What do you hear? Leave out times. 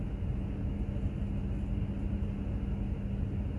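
Container ship under way: a steady low rumble of engine and hull noise with a constant low hum.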